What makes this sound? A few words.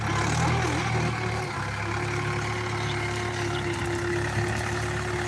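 tractor engine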